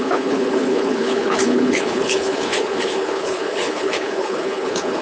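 Crisp puchka (pani puri) shells cracking and crunching as they are poked open and eaten: a quick run of sharp little cracks over about three seconds in the middle, over a steady low hum.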